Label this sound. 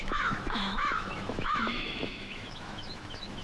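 crow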